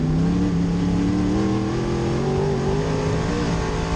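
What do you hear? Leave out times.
Small-block V8 engine of a dirt modified race car heard from its cockpit, running hard as the car laps. The pitch climbs and falls over and over as the driver gets on the throttle and lifts.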